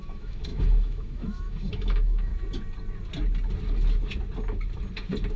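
Small powerboat at sea: a low rumble of wind and water against the hull, swelling every second or two, with scattered sharp clicks and knocks.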